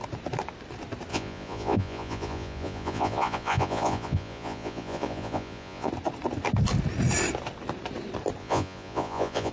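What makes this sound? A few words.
marker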